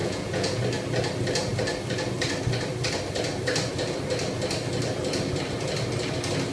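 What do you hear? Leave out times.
Homemade magnet-driven flywheel and crankshaft rig, turned by a small 12-volt electric motor, running with a steady hum and a rapid, regular ticking from its moving linkage.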